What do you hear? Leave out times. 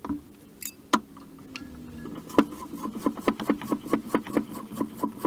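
Floor pump inflating a tubeless mountain-bike tyre: a long run of quick, even pump strokes, with a few separate clicks and knocks before it starts.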